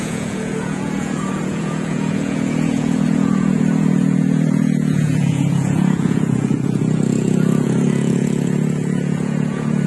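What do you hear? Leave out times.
Busy road traffic at a junction.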